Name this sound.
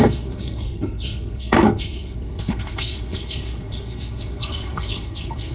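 plastic packaging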